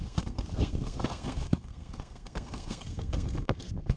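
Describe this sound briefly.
Boots crunching on snow in repeated steps, with cardboard toy boxes rustling and knocking as they are carried and set into a car trunk.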